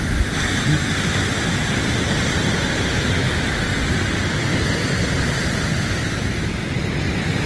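Surf from a rough sea washing onto a sandy shore, a steady rush, with wind buffeting the microphone.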